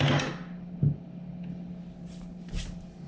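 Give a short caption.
Plastic 3x3 Rubik's cube being turned fast by hand.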